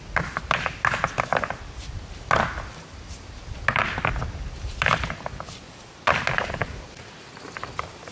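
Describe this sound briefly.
Loose stones knocking against stones as they are set by hand into a rubble-filled stone foundation.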